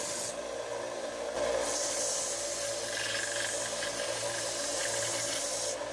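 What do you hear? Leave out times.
Small bench belt sander grinding the edge of a copper disc: a rasping hiss that swells in three spells as the piece is pressed to the running belt and eased off, over the hum of the sander.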